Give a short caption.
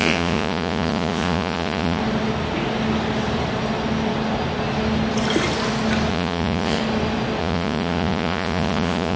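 Water poured into a laser welder chiller's cooling-water tank, running and splashing onto the coiled metal pipe inside. Underneath is a steady machine hum, and a few sharp knocks come through along the way.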